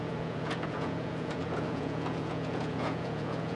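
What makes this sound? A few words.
screwdriver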